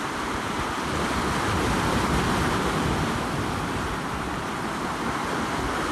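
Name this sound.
ocean waves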